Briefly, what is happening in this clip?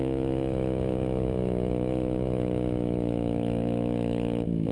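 Honda CRF150F dirt bike's four-stroke single-cylinder engine running hard at high revs, held in a low gear because an upshift would bog it down on the rough track.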